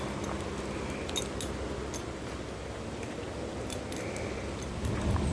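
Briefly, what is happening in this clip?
A dog's collar tags jingling now and then in small scattered clicks, over low handling noise.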